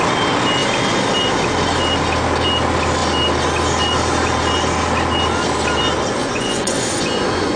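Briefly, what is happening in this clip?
Heavy construction vehicles working on a roadbed: a steady string of short reversing-alarm beeps over running diesel engines.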